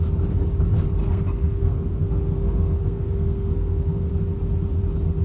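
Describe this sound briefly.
Cabin noise of an Airbus A321-231 rolling along the runway after touchdown: a loud, steady low rumble from the wheels and engines.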